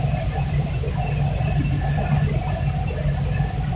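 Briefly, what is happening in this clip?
A 12,000-bottle-per-hour pure-water filling line running: a steady mechanical hum and hiss from the conveyors and machinery, unchanging in level.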